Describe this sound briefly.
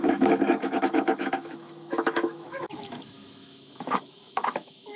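Metal clicks, knocks and scraping as a chrome bath mixer tap is worked on by hand, its handle and brass tap cartridge being turned and pulled loose.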